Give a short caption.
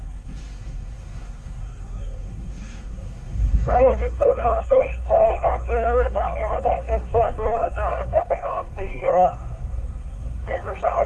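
A man's voice coming over a two-way radio speaker, thin and telephone-like, answering a radio call.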